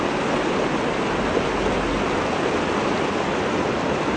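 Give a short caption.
River rapids: shallow water rushing and splashing around and between large boulders, a steady, unbroken rush.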